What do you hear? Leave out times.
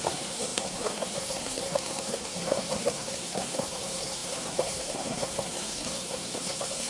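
A pot of water at a rolling boil with a whole chicken cooking in it: steady bubbling with many small irregular pops.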